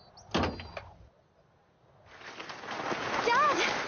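A van door is shut with a single sharp thump about half a second in, with short high-pitched tones on either side of it. A rising rush of noise follows, and children's voices call out near the end.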